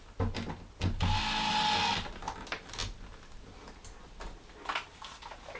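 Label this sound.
cordless drill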